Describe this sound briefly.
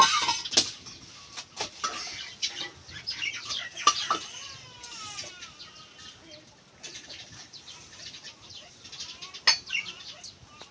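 Sharp clinks and scrapes of a ladle against steel cooking pots.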